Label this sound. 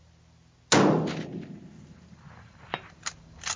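rifle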